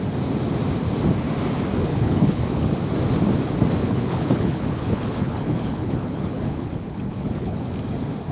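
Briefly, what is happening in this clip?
Road and wind noise inside a moving car.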